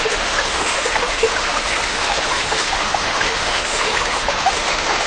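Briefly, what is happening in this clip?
Running water from a stream: a steady, even rush with a fine crackle and no change in level.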